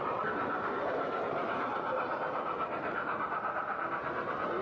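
Model train running along its track, a steady whine with a fast, even clatter of its wheels.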